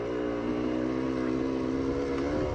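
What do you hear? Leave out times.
Yamaha YZ250 two-stroke single-cylinder dirt bike engine running through an FMF exhaust while riding, its pitch wavering with the throttle.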